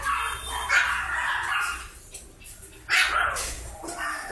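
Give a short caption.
A litter of poodle puppies yipping, several calling at once and overlapping.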